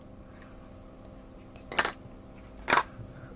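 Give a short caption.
Small hard plastic doll pieces clicking and tapping against a wooden tabletop as they are handled and set down: about five sharp clicks.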